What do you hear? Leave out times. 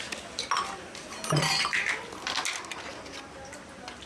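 Scattered sharp clinks and taps of eggs and utensils against metal cups and pots.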